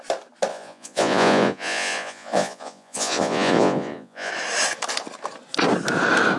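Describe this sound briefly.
Nerf Modulus flywheel dart blaster being handled and fired.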